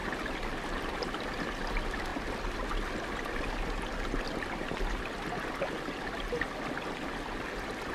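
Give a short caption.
Small forest stream cascading over rocks, a steady rushing and splashing of running water.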